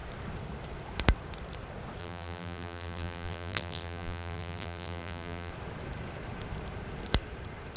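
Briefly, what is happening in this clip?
Small wood campfire crackling, with scattered sharp pops over a steady hiss.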